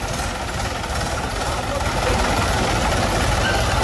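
Tractor diesel engine running, a low rumble that slowly grows louder.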